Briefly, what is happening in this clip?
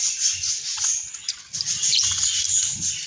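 A flock of budgerigars chattering in a constant stream of short, high chirps, with wing flaps and scuffles in the cage.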